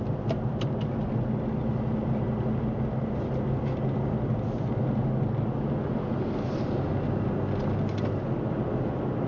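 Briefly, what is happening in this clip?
Steady low drone of a vehicle engine running at an even pace, with road noise.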